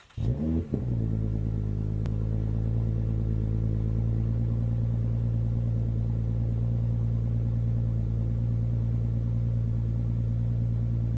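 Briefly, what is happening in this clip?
Lexus IS350's 3.5-litre V6 starting through a REMARK stainless axle-back exhaust with dual slant-cut tips.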